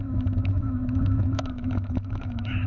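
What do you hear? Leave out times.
Mountain bike rattling and rumbling over a rough, muddy dirt trail at speed, with wind buffeting the handlebar-mounted camera: a steady low rumble full of small knocks and clicks.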